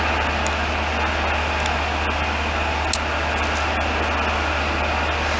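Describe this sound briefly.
Steady running noise heard from inside a rail vehicle.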